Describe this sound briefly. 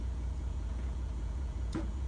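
An engine idling with a steady low hum, broken by a few sharp clicks.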